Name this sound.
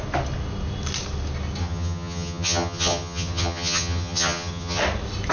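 puzzle cube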